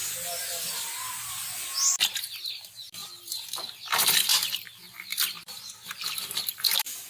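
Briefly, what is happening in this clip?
Vegetables being dropped into and handled in a plastic basin of water in a steel sink.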